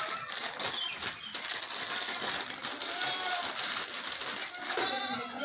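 Crinkling of a thin plastic packet as rusks are pulled out of it, with a goat bleating in a wavering call near the end.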